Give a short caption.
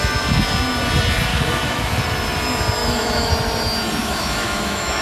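Several RA Cores BluFO-XL electric foam RC planes flying at once, their motors and propellers making many overlapping whines that drift slowly in pitch. Wind rumbles on the microphone underneath.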